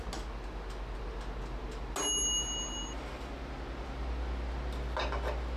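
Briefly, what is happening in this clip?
Items being handled on a shelf of coffee jars and tins.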